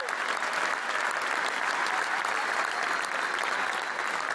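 Large arena crowd applauding: dense, steady clapping from many hands.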